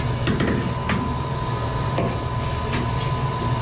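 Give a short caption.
Scattered light knocks and clicks of an electrical box and wiring being handled against the exhaust fan's metal housing, over a steady low hum.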